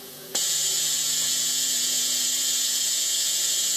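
Steady hiss with a faint low hum from a PA sound system, switched in with a click about half a second in.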